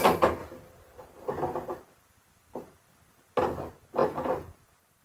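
A few short, muffled knocks and scrapes, spaced out over the seconds, from hands working at a steel beam resting on a lift.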